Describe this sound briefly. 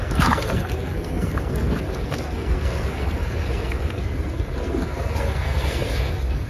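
Wind rumbling on the microphone over soft sloshing of shallow sea water around a wading angler's legs, with a few faint ticks.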